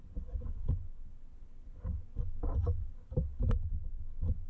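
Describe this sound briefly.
Close-up handling sounds of a clear plastic panel being pried and flexed off a plastic box with a knife: dull low knocks and rubbing against the wooden board, with a few sharp plastic clicks.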